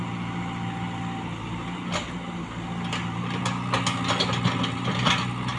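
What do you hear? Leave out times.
Komatsu PC75UU mini excavator's diesel engine running steadily under hydraulic load as it digs, with scattered knocks and clanks from the bucket and arm working the soil.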